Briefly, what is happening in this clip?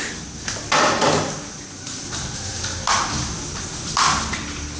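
A long pole knocking against a tiled floor, about eight sharp clacks at irregular intervals.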